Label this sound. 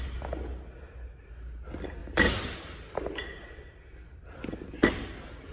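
barbell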